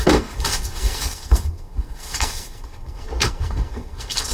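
Trading-card boxes and packs being handled and cut open with a box cutter: cardboard and plastic wrapping scraping and rustling, with about five sharp taps and knocks.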